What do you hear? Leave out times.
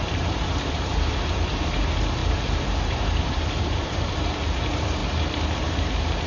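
Sirloin steak sizzling steadily in a hot frying pan over a low hum.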